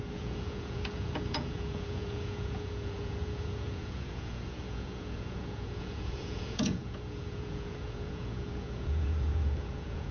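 Hand-tool work on a car's front tie rod end: a few light metallic clicks and one sharp metal clink about six and a half seconds in, over a steady low hum, with a short low rumble near the end.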